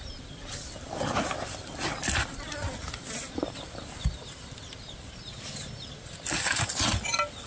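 Sun-dried mud bricks knocking and scraping against each other as they are set by hand into a low wall: a few scattered sharp knocks, with a short cluster past the middle and the loudest knock near the end.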